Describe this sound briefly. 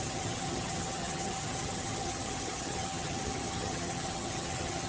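Powered-up Nakamura-Tome WT-300 CNC turning/milling center humming steadily at rest, with a constant whine over a low drone.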